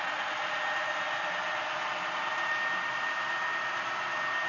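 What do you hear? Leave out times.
HO-scale model diesel train running steadily: a constant engine-like drone with a thin high whine running through it, and no deep bass.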